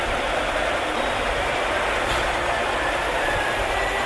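Steady background noise: a low rumble under an even hiss, with no distinct events.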